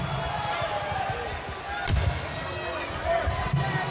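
Murmur of an arena crowd, with a sharp thump about halfway through and a second, lighter thump near the end.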